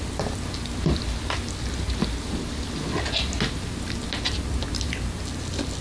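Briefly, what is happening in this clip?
People eating takeout noodles and dumplings: chewing and biting, with scattered clicks and taps of forks against plastic bowls and containers.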